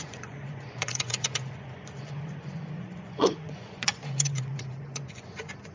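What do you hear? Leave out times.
Small metal hand tools and fasteners clinking and rattling as hardware is worked loose by hand: scattered sharp clicks and clinks at irregular intervals.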